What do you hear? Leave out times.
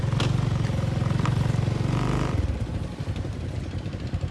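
Single-cylinder diesel engine of a Cambodian two-wheel hand tractor (koyun) running with a low pulsing drone.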